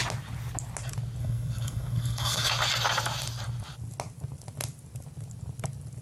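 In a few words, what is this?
page turning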